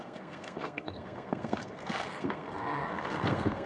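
Sea water lapping and sloshing against the hull of a small outrigger boat, with scattered small knocks and splashes. A steadier rushing wash comes in about three seconds in.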